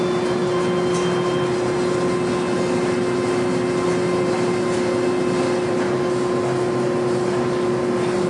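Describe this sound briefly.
Speed Queen 125-lb commercial washer-extractor running, its drum turning with wet mats and water sloshing inside, over a steady machine hum.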